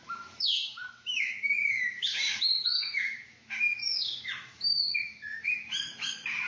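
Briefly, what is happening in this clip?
Chopi blackbird (pássaro-preto) singing.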